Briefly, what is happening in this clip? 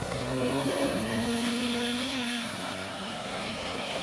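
Drag-racing vehicles accelerating hard down the strip, their engines climbing in pitch and dropping back at each upshift, over a steady low rumble. Several passes are heard, one after another.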